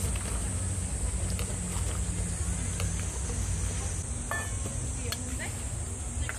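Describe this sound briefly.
A ladle tapping and scraping against a camping pot as ramyeon noodles are stirred, a few sharp separate clicks, over a steady high insect drone and a low rumble.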